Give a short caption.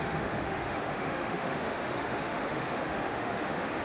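Tall waterfall pouring down a rock face onto the rocks below: a steady, unbroken rush of falling water.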